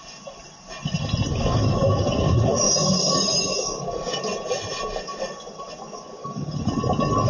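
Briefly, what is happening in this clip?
Scuba diver breathing through a regulator underwater: two rounds of bubbling, rumbling exhalation, each ending in a short hiss of inhaled air.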